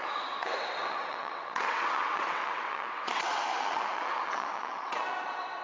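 Racquetball rally on a one-wall court: the hollow rubber ball cracking off racquets and the wall, four or five sharp hits a second or two apart, each echoing in the hall, with brief high squeaks near the middle and end.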